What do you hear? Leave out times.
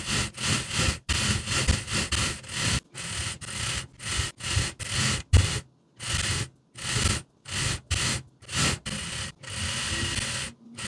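Juki industrial lockstitch sewing machine stitching in many short runs, starting and stopping abruptly, with fabric rubbing as it is fed under the presser foot.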